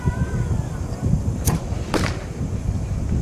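Two sharp knocks about half a second apart, the second louder, over a steady low background rumble.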